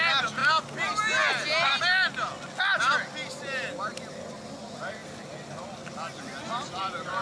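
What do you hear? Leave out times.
Young football players shouting and calling out in short bursts during a practice play.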